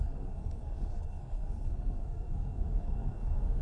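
Steady low rumble of road noise inside a moving car's cabin, with a few faint clicks in the first second and a half.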